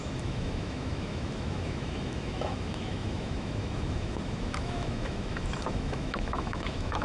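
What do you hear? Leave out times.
Woodland ambience: birds chirping now and then over a steady outdoor hiss.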